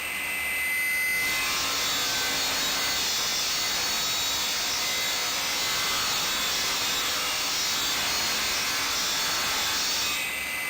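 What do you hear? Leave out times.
Woodworking table saw: a steady machine hum with a few knocks.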